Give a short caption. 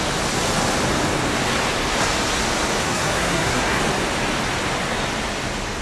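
Sea waves washing in.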